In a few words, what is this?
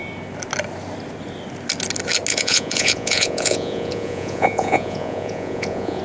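mug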